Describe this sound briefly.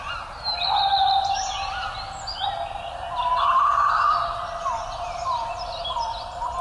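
Many birds calling at once: overlapping chirps, whistles, trills and warbled calls.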